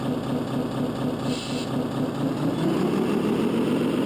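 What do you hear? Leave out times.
Servonaut SMX sound module playing a simulated Iveco turbo-diesel truck sound through the small speaker on an RC truck.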